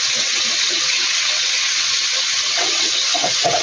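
Blended chili spice paste frying in a wok over a gas flame, a steady, even sizzle.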